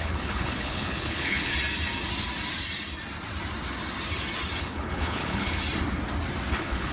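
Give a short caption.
Freight train of tank cars rolling past, wheels rumbling on the rails with high-pitched wheel squeal that comes and goes in stretches.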